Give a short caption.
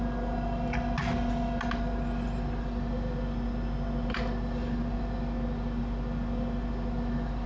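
Sharp clicks of a computer keyboard and mouse, scattered singly and in quick clusters, over a steady low hum.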